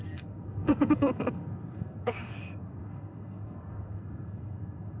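A short, quick burst of laughter followed by a breathy exhale, over the steady low hum of a car cabin on the move.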